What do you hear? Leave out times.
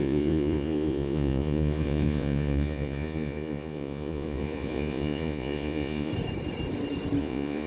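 PKP Intercity passenger coaches rolling past, their low running tones falling in pitch as the train slows.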